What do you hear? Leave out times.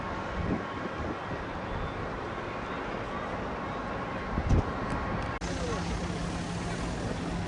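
Steady outdoor city background noise: distant traffic.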